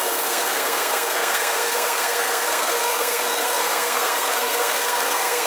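Freight train's covered hopper cars rolling past, steel wheels on the rails making a loud, steady rumble and rattle, with a thin steady tone running underneath.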